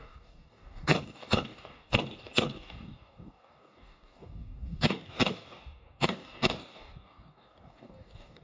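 Pistol fired in quick pairs, eight shots in all: two pairs about a second in, then a pause of about two seconds, then two more pairs between four and a half and six and a half seconds in.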